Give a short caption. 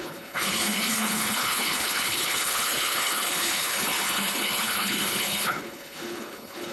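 Stepper motor driving a ball-screw X-slide loaded with 4 kg at a 75 mm/s feed: a steady mechanical whirr as the carriage runs along the screw.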